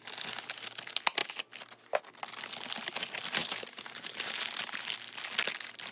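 White plastic poly mailer crinkling and rustling as it is opened and a box is pulled out of it, with dense crackling and a couple of sharper crackles in the first few seconds.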